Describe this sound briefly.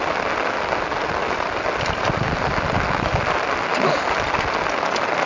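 Steady rain falling on grass and shallow floodwater, an even hiss throughout.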